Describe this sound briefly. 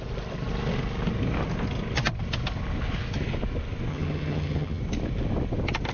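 Fishing boat's engine running steadily with a low rumble, with a few sharp knocks and clicks over it.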